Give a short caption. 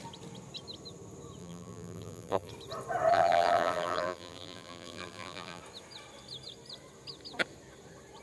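Baby chicks peeping in short, high chirps throughout.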